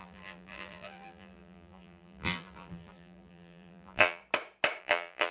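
Sharp metal-on-metal taps, about three a second, starting about two-thirds of the way in: a tool hammering down on the rotor cartridge of a Grundfos circulator pump to drive it out of its motor housing. Before that, a few light clicks and one knock.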